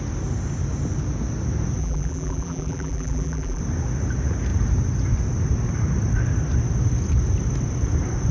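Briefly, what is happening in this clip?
Outdoor pond ambience: a fluctuating low rumble of wind on the microphone, with a steady high-pitched drone of insects.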